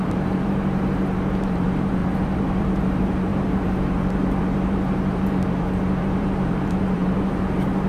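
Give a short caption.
A steady, unchanging machine hum with a constant low tone, with only a couple of faint clicks.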